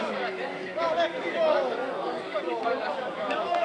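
Several raised voices of football players shouting and calling out over one another, with no clear words.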